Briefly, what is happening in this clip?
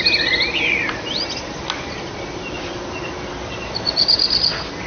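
Birds chirping in short scattered bursts over a faint steady background hiss.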